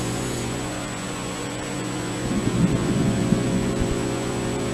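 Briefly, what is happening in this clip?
Underwater recording of a scuba diver's regulator breathing over a steady low hum.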